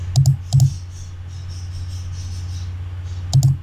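Computer mouse clicked three times, each a sharp double tick of button press and release: two clicks close together near the start, a third about three seconds later, over a steady low hum.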